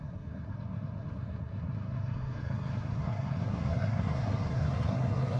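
Approaching diesel-electric freight locomotives, GE ES44DC, ES44C4 and Dash-9 units, running with a deep, steady, fluttering rumble that grows gradually louder as the train nears.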